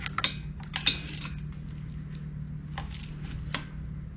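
A hand tool clicking on metal as the two loose ignition-pickup bolts on a pit bike's engine are tightened: a few scattered sharp metallic clicks over a steady low hum.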